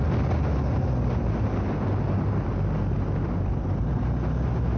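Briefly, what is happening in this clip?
BMW R1250GS boxer-twin engine running steadily at road speed, with wind rush on the microphone.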